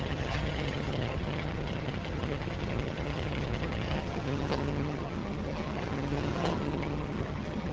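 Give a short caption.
Ikarus 250.12 bus's hydraulic power-steering pump whining steadily over the diesel engine at idle. Several times the engine is revved briefly, and the whine rises in pitch with the engine rumble and falls back.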